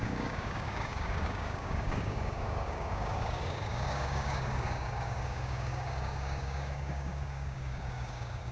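A vehicle engine running steadily, a low hum that grows stronger about three and a half seconds in, under an even outdoor noise.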